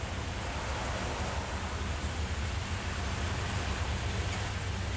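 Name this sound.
traffic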